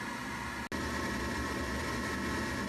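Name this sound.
furnace inducer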